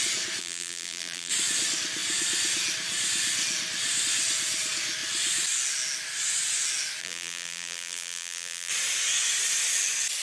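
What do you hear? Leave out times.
Electric angle grinder with a sanding disc grinding down wood: a steady motor whine under a loud rasping hiss.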